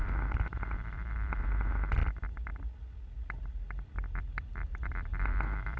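Classic Range Rover driving off-road, its engine running with a steady low drone, heard close through the bonnet-mounted camera, with frequent sharp knocks and clatters from the vehicle over rough ground, thickest from about one and a half seconds in.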